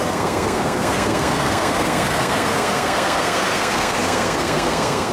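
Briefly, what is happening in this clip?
Ocean surf.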